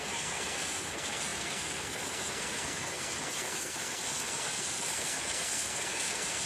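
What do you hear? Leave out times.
Long freight train of railway tank cars rolling past close by, the wagons' wheels clattering steadily on the rails.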